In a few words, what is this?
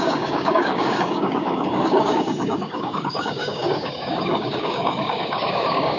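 heavy machinery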